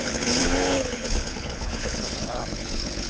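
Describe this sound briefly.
Small 50cc two-stroke engine of an Evo 2x stand-up scooter running loudly with a high whine.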